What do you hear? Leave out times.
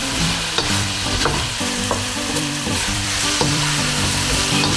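Chicken, ginger and spring onion sizzling in a hot wok, with a wooden spatula stirring and scraping against the pan in frequent short clicks.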